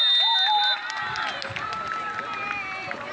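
Voices calling out across an outdoor soccer field, with one loud, steady high-pitched tone about a second long near the start.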